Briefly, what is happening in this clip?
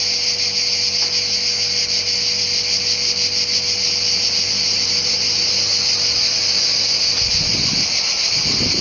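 A chorus of cicadas in the trees.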